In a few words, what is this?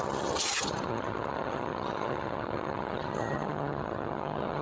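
outdoor ambience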